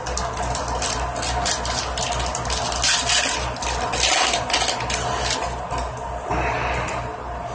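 A 2006 Bowman trading-card pack's plastic wrapper being crinkled and torn open by hand. There are two sharp rips about two and a half and four seconds in.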